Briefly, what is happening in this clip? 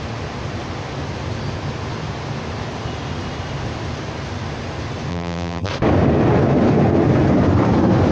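Heavy rain falling as a steady, even hiss.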